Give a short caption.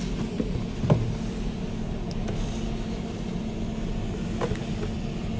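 A steady low mechanical hum, with a couple of faint taps as a cardboard box is handled.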